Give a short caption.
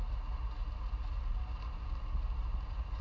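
Classic Fiat 500's air-cooled two-cylinder engine running steadily on the road, with a dense low rumble.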